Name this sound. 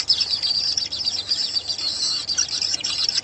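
kingfisher nestling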